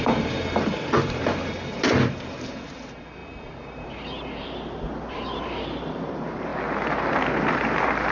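A few short knocks, then a sharp, loud thud about two seconds in. After that it goes quiet, and a soft rushing noise slowly swells.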